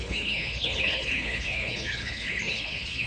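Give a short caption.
Several small birds chirping and singing over a steady low background rumble.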